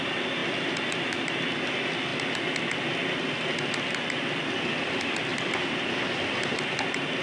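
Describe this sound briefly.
HO-scale model coal hopper cars rolling past on the track: a steady rumble with sharp clicks coming in quick clusters of three or four as each car's wheelsets cross a rail joint.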